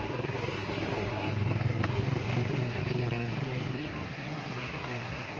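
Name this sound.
vehicle engine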